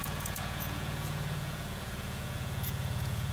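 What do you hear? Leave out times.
A steady low hum, like a motor running in the background, with a few short, sharp clicks of metal pliers working thin lure wire.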